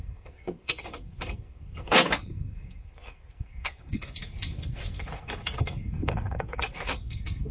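Scattered metallic clinks, taps and knocks as metal angle bars and a solar panel's frame are handled and shifted into place, with a low rumble growing toward the end.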